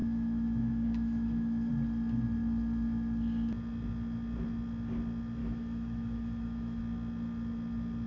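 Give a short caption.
Panasonic air conditioner running with a steady electrical hum.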